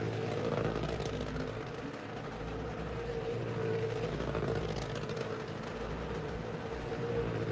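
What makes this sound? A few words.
vehicle engine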